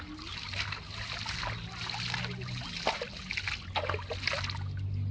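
Water splashing and trickling as a cast net is hauled in by hand through shallow river water, with many small irregular splashes that ease off near the end. A steady low hum runs underneath.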